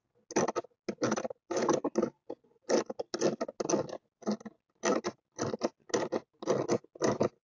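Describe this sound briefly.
Hand socket ratchet driving in a bolt.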